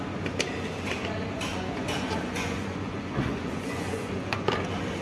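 Scattered light clicks and scrapes of hand tools on the casing of a Chevrolet Beat electric power steering control module as it is opened, over a steady low hum.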